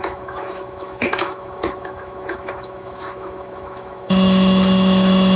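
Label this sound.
hum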